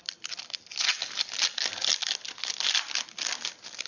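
Foil trading-card pack wrapper being torn open and crinkled by hand: a dense run of sharp crackling, with a short pause just after the start.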